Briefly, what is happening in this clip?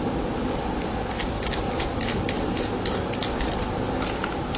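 Steady fan hum, with a run of small sharp clicks and ticks from a screwdriver and loose metal nuts and parts as a fog light is taken apart.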